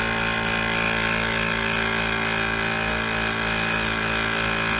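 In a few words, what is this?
motor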